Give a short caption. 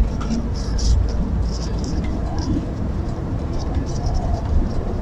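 Cabin sound of a Laksana All New Legacy-bodied coach on the road: a steady low engine and road rumble, with light rattling and creaking of the interior fittings scattered through it.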